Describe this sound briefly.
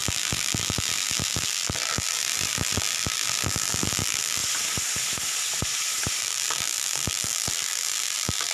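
Garlic, onion and tomato sizzling in hot oil in a metal wok, with a steady hiss. A wooden spatula stirs and knocks against the pan.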